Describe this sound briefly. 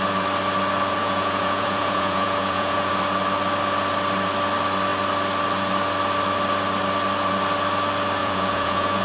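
Steady motor-like drone from running machinery, a whine with a clear high tone over a hum, unchanging throughout.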